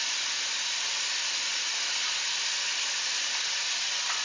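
Diced onions dry-frying without oil in a hot non-stick pot, sizzling with a steady, even hiss.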